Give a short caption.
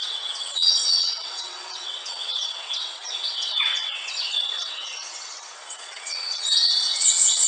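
Birdsong.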